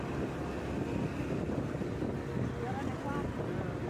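Motorcycle engine running steadily while riding along, with wind buffeting the microphone.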